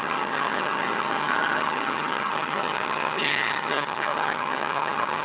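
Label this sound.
siren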